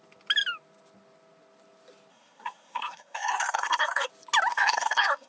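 High-pitched wordless vocalizing from a small child: short squeals and warbling sounds in several bursts, longest and loudest in the second half.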